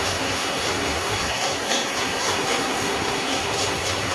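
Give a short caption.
Small drum coffee roaster running steadily mid-roast, its rotating drum tumbling the beans over a low hum from the motor and fan. The beans are still before first crack, so no cracks sound yet.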